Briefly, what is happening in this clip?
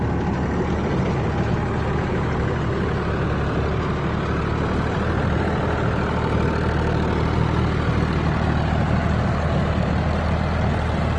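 Tractor diesel engine running steadily under heavy load, driving a rotavator through hard, long-uncultivated ground.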